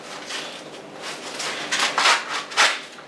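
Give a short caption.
Fresh green corn husks rustling and tearing as they are pulled back and stripped from an ear of corn, in a series of irregular strokes.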